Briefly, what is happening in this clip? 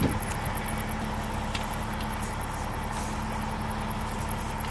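An engine idling steadily with a low pulsing hum, during aircraft refuelling.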